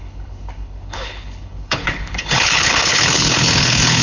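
Cordless impact wrench run up on the new rear hub nut of a wheel bearing, hammering it tight. It starts about halfway through and runs steadily for about two seconds, after a few light clicks.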